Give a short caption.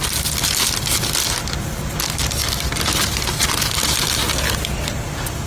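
Thin plastic bag crinkling and rustling in irregular bursts as new piston rings are handled and pulled out of it by hand.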